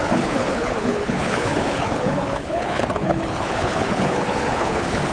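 Ocean surf washing on the shore, a steady rushing noise, with wind buffeting the microphone.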